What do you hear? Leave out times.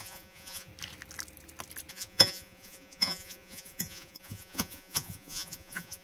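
White plastic fork stirring mashed avocado and seasonings in a bowl: irregular clicks and scrapes of the fork against the bowl.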